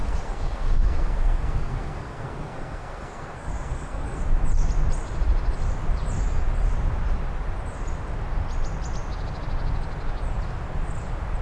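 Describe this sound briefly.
Small birds calling with many short, high chirps that fall in pitch, over a louder, uneven low rumble of wind on the microphone.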